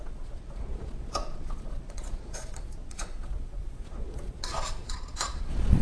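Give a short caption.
Scattered small metallic clicks, clinks and taps of hand tools working on a mini bike's clutch band brake arm and cable. The brake adjustment is being opened up so the band stops rubbing the clutch drum.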